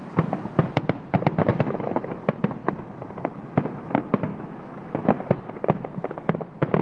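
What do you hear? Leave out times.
Fireworks display.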